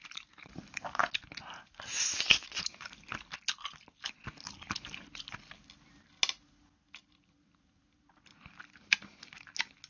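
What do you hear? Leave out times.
Close-miked chewing and crunching of stretchy rainbow cheese topped with hard candy sprinkles: a dense run of crisp crackles.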